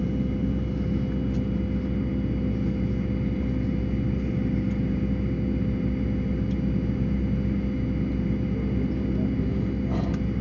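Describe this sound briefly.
Steady drone and hum of an airliner heard from inside the cabin while it stands on the ground, the engines and air systems running at a constant level.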